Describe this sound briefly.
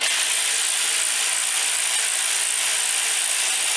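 Power ratchet running bolts at the front of the engine, by the water pump.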